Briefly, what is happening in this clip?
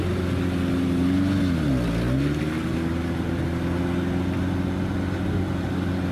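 Engine of a caged off-road 4x4 running at low, steady revs as it crawls through mud.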